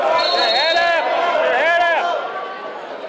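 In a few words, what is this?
crowd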